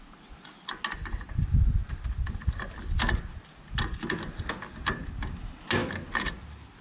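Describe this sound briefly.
Pliers working the small steel hook on the camper shell's rear-window support chain: scattered metallic clicks and ticks.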